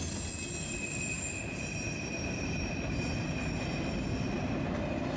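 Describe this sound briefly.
Covered hopper cars of a CN freight train rolling by on a curve: a steady rumble of steel wheels on rail, with high-pitched wheel squeal from the curve coming and going several times.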